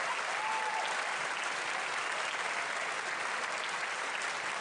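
Large audience applauding steadily after an orchestral performance.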